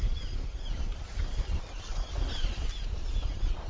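Wind rumbling on the microphone of a boat out on open water, with a few faint short chirps above the rumble.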